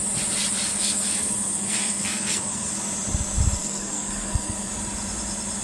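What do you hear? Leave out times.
Insects chirring steadily in a high pitch, with a few light knocks here and there.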